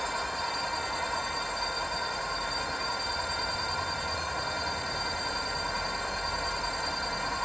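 A 48V 1000W brushless gearless rear hub motor spinning its unloaded 24-inch wheel at a steady speed. It makes a steady whine made of several fixed high tones, over a low hum.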